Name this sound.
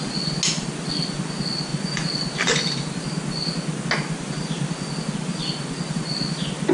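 cricket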